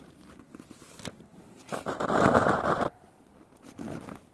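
Rustling, scraping noise on the camera's microphone as it is handled close to the car's tyre: a loud rush lasting about a second, then a shorter, fainter one near the end.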